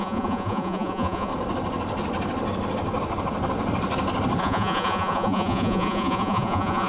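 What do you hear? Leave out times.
Rebuilt Bulleid Pacific steam locomotive working hard at the head of a passenger train.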